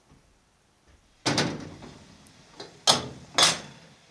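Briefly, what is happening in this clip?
Hot water poured from an aluminium kettle into a porcelain teapot, its faint tone rising slowly as the pot fills.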